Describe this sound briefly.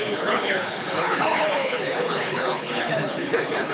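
Crowd chatter: many people talking at once in a large room, a steady babble of overlapping voices.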